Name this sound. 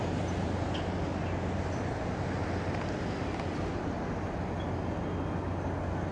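engine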